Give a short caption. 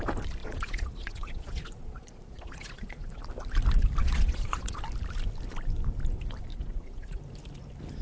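Fish thrashing in shallow, weedy water: a steady scatter of short wet splashes and slaps. Low rumbles come now and then.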